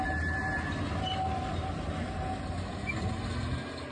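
Sugarcane-train diesel locomotive passing close by: the engine running under load and the wheels rumbling on the rails, with faint thin squeals. It fades near the end as it moves away.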